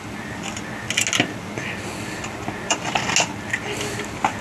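A few faint, light plastic clicks and ticks at irregular intervals, the loudest a little over three seconds in, from a new washing-machine brake actuator and its power plug being handled while it is tested.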